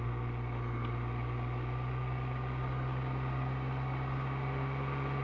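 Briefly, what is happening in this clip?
Toyota Altezza's 1G-FE 2.0-litre straight-six through an Apexi aftermarket exhaust, heard from close behind at the rear bumper. It starts at a quiet idle.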